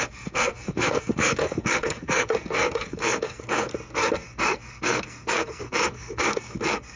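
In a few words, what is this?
bee smoker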